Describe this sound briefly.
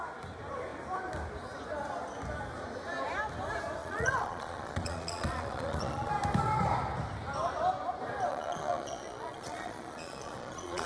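A basketball being dribbled on a hardwood gym court, in repeated bounces, in a large gym.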